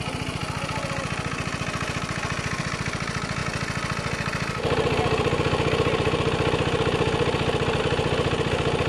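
Small engine-driven water pump running steadily, pumping out the pond through its hose. It gets louder about halfway in.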